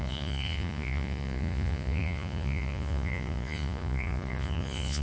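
Small birds chirping outdoors: a run of short, repeated chirps, then a few quick falling notes, over a steady low background rumble.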